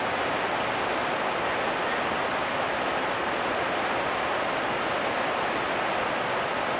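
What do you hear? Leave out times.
Steady rushing air noise on the flight deck of a Boeing 747-400ERF in cruise at about 39,000 ft, an even hiss that does not change.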